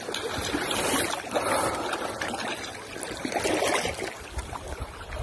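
Small waves lapping and sloshing in shallow lake water at the shore, coming in soft swells a couple of times.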